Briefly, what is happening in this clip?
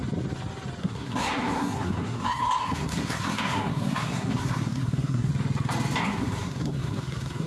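Metal loading ramps clanking against a truck bed as they are lifted and set in place, about four knocks, one with a short metallic ring, over an engine running steadily.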